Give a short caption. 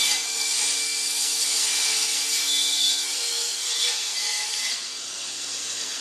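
Jobsite table saw running steadily and cutting plywood into thin strips for tambour door slats.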